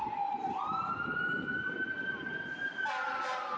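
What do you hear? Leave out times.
Emergency vehicle siren wailing.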